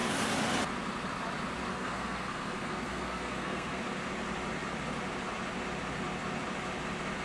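Fire trucks' diesel engines running at idle with a steady low hum; the sound drops suddenly to a quieter level about half a second in and then holds steady.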